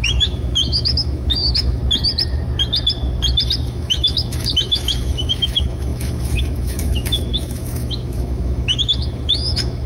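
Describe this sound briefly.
Newly hatched chicks peeping: many short, high chirps in quick runs.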